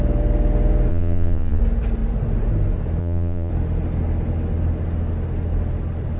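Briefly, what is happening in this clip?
Inside the cab of a 1997 Ford F-150 pickup under way at about 30 mph: steady engine and road noise. The engine note climbs.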